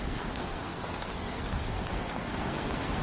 slowly walking through the doors of city walls; umbrella, drops, rain; heavy wavy and windy situation